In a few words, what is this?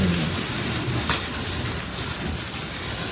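sparkler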